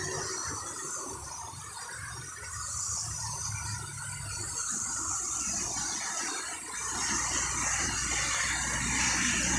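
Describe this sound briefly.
Road traffic on a wet road: cars and motorcycles passing, their tyres hissing on the wet asphalt over low engine hum.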